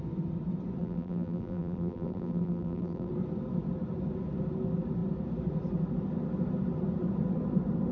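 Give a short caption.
Jet airliner's engines and rumble heard inside the cabin as the plane taxis, a steady hum that slowly grows.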